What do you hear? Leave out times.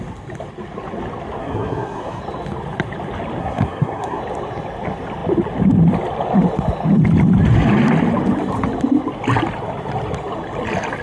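Scuba regulator exhaust bubbles from divers breathing out underwater.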